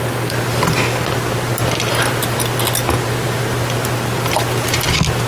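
Small scattered clicks and taps of metal tweezers handling a fine railing part against a plastic ship model, the loudest tap about five seconds in, over a low steady hum.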